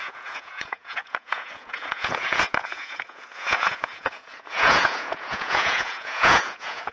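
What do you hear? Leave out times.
A black bear cub handling a trail camera up close: irregular scraping and rubbing against the camera housing, with many sharp knocks and clicks.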